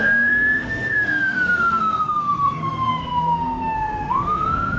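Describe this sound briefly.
Fire engine sirens.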